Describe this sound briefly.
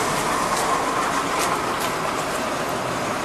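A motor vehicle's engine passing close by on the street.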